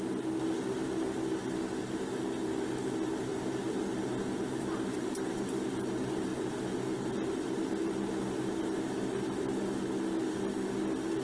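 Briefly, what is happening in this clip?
Bombardier Q400 Dash 8's Pratt & Whitney Canada PW150A turboprop engines and propellers running steadily at low power while the airliner is on the ground before takeoff, heard from inside the cabin: an even drone of several low tones.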